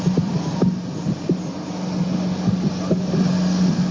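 Open-air city background picked up by the podium microphones: a steady low hum with traffic noise, and a few small knocks.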